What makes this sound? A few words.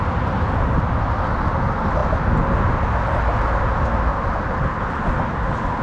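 traffic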